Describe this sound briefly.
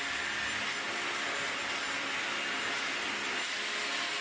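Handheld hair dryer blowing steadily, a loud even rush of air with a faint high whine.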